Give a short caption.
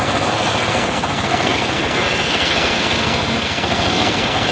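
Homemade engine-driven circular saw bench running steadily while ripping a mahogany log, the engine's hum under the harsh noise of the blade cutting through the wood.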